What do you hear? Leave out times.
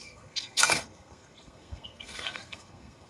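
Steel shovel scooping a soil and sheep-manure mix and tipping it into a metal cylinder.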